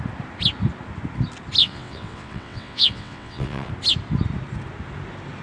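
Sparrows chirping: short, high, falling cheeps, one about every second.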